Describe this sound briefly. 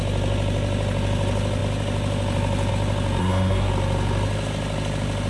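Diesel engines of a JCB 3DX backhoe loader and a tractor running steadily with a deep drone.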